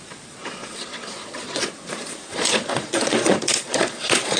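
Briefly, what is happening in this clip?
Plastic Play-Doh toys and tools being handled.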